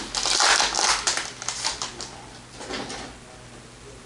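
A 2020 Bowman Mega Box trading-card pack wrapper being torn open and crinkled by hand, with a few sharp rustles in the first second or two that taper off into faint handling of the cards.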